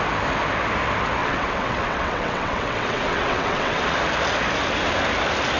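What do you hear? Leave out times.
Freight train approaching behind an electric locomotive, heard as a steady, even noise of the train running on the rails, with no horn or knocks.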